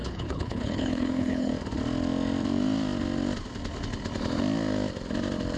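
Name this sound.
motorcycle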